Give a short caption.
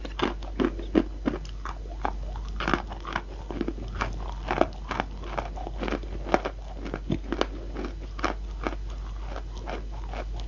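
Close-miked biting and chewing of hard chalk and clay-chalk chunks.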